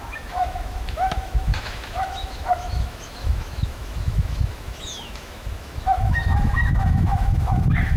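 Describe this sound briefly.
Repeated short animal calls and thin falling whistles, with a few faint taps.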